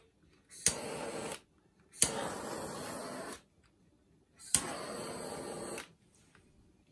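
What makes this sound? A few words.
butane torch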